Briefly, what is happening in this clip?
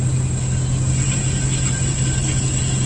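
A steady low mechanical hum, like a running engine or machine, over low background rumble.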